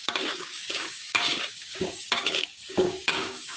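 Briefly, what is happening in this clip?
Stir-frying in a wok: spice paste, egg, meatballs and freshly added cabbage and spring onion sizzling in hot oil.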